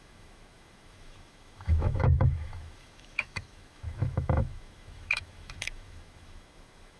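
Bursts of knocks and clicks from handling the fly rod and reel in a small boat while playing a hooked carp. There are two clusters of quick clicks with dull thumps, then a few sharp single clicks.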